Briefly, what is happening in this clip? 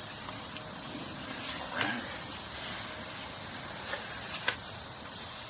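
A steady, high-pitched insect chorus, with a few brief louder noises.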